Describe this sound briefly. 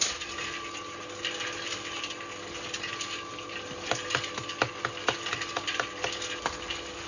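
Electric cement mixer running with a steady motor hum.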